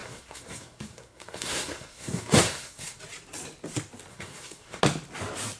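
Cardboard packaging being handled as a large box is opened: scraping and rustling of cardboard, with a loud bump about two and a half seconds in and another around five seconds.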